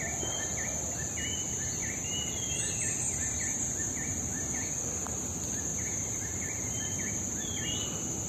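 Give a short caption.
Rainforest ambience: a steady high-pitched insect drone under series of short, quick bird calls repeated throughout.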